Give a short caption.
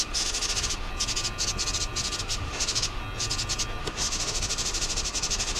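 Aerosol spray can of gloss lacquer hissing in many short on-off bursts.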